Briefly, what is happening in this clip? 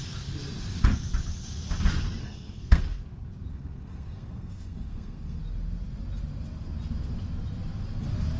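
Volvo 7000 city bus heard from inside the cabin.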